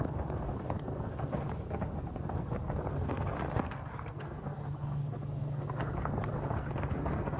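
Ferry engine's steady low drone, with wind buffeting the microphone on the open deck.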